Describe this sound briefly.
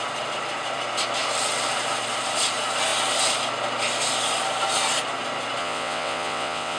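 Electric bench sander running steadily while a thin piece of copper-tinted sheet steel is pressed against the sanding belt to smooth its edge. The rasping of metal on the abrasive comes in passes.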